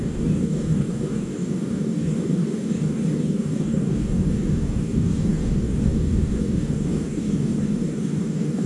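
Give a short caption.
Steady low droning rumble.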